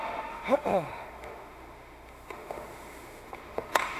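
Inline hockey faceoff: several sharp clacks of sticks on the puck and sport-court floor near the end, after a brief shout about half a second in.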